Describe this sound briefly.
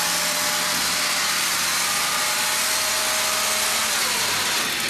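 Engines of small tracked rice-hauling machines running loud in the field.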